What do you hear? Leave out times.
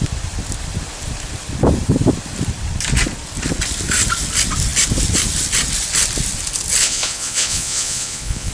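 Scattered snaps, clicks and rustling of palm fronds as a rope-operated pole pruner cuts a coconut palm frond.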